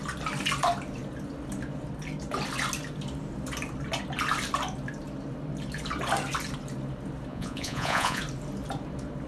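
Bath water splashed up by hand over a ferret's body while rinsing him, about five splashes a second or two apart over a steady low background.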